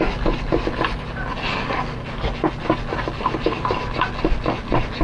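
Stir stick scraping and tapping against the inside of a plastic mixing cup in a run of light, irregular clicks, as West System epoxy is mixed with silica thickener.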